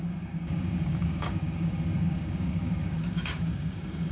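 Steady low mechanical hum of a yakiniku table grill's extractor fan, with two faint clicks about a second and a half and three seconds in.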